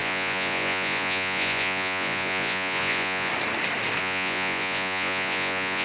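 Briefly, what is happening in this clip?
Heavy rain falling steadily: a dense, even hiss sprinkled with the ticks of individual drops.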